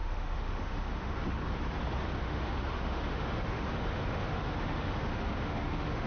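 Steady urban traffic noise: a continuous low rumble of road vehicles with an even hiss over it.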